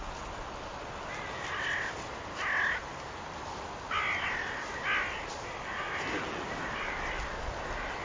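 A crow cawing, a loose series of about seven short, harsh calls spread over several seconds.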